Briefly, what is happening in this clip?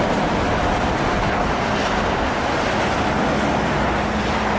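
Strong wind buffeting the microphone in low, gusty rumbles.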